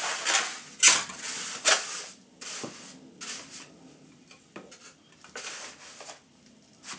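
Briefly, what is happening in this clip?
Flat trowel scraping and smoothing a wet mortar-mix shower pan bed in many short strokes at an irregular pace, floating the mortar to a slope toward the drain.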